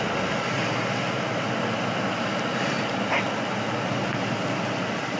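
2008 Ford Crown Victoria Police Interceptor's 4.6-litre V8 idling steadily as the car rolls slowly backward. A few brief clicks come in the second half.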